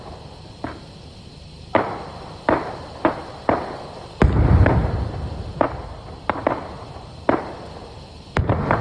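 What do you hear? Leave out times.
Aerial fireworks shells bursting in a steady run of over a dozen sharp bangs, each trailing off in a rumble.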